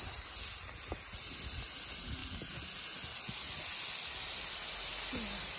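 Ground meat and mixed vegetables sizzling on a large round griddle pan: a steady frying hiss with the odd faint click.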